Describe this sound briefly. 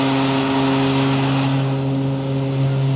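Zero-turn riding mower running steadily while mowing thick grass.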